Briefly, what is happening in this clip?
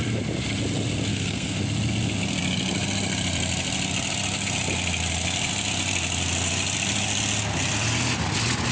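Diesel engines of heavy tanker trucks running steadily close by, a continuous low rumble.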